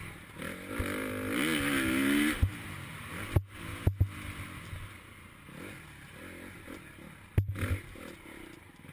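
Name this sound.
dirt bike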